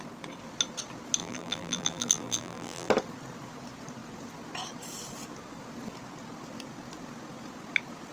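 Tableware and mealtime sounds: a plastic spoon tapping and scraping a bowl and plates while kadhi and rice are served and mixed by hand. A run of small clicks, then a sharper knock about three seconds in, and a lone click near the end.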